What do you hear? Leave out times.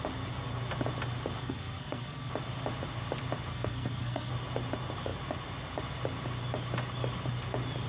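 A horse's hoofbeats.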